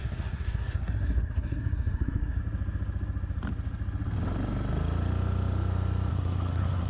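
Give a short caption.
2007 Yamaha Kodiak ATV's single-cylinder engine running while it pushes deep snow with a front plow blade.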